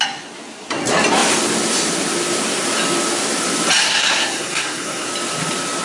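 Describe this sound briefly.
Commercial conveyor dishwasher running.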